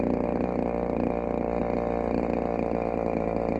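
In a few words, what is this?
model airplane engine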